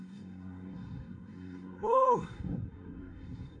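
A man's short whooping cheer about two seconds in, rising then falling in pitch, over a steady low hum.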